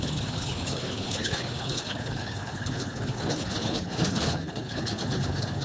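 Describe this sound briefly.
Diesel engines of a JCB backhoe loader and a John Deere tractor running steadily while the backhoe scoops and dumps soil into the tractor's trolley.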